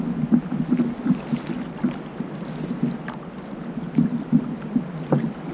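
Water lapping and splashing against the hull of a moving canoe, in irregular low slaps with a few faint ticks.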